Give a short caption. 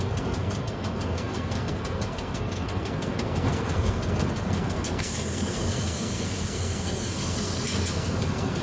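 Train running through a long railway tunnel: a steady, loud rumble of wheels on rail, echoing off the tunnel walls.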